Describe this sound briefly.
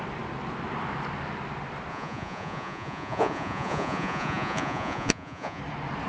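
Diesel freight locomotive approaching: a steady low engine hum and rumble that slowly grows louder.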